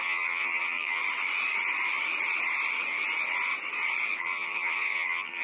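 A dense, steady chorus of calling animals, running on without a break.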